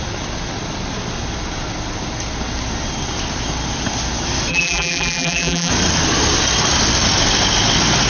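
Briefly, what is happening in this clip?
City street traffic with a diesel city bus pulling in close alongside.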